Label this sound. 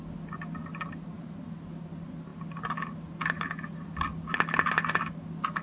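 puzzle box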